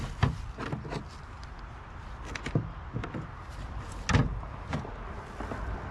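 Fishing gear being handled in a kayak: a run of sharp knocks and clacks against the kayak's hull and deck, the loudest a little under four and a half seconds in. A low rumble of wind on the microphone runs underneath.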